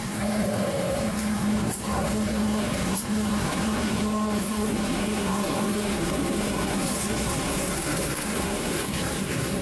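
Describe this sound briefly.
A CC 203 diesel-electric locomotive passes close by.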